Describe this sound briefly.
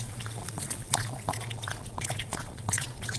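Small dog lapping liquid from a ceramic plate: a quick, continuous run of wet licking clicks.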